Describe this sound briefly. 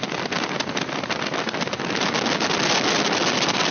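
Helicopter in flight.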